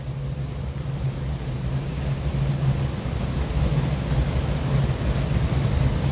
Soundscapes > Nature
Raining, sounds of overhead jet, thunder or wind noises.